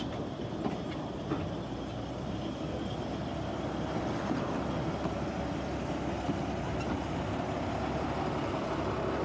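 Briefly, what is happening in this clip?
Welsh Highland Railway narrow-gauge train running past.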